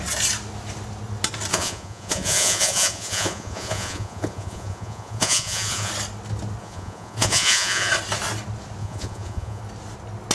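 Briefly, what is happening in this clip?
A metal spatula scraping and tossing parboiled potato chips in a hot, oiled metal pan, in many irregular strokes, with a sizzle.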